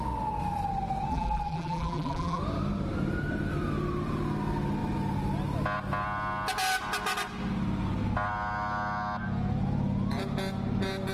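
A wailing vehicle siren sweeping slowly up and down, over the low engine rumble of passing vehicles. It is broken by short horn blasts in the middle and again near the end.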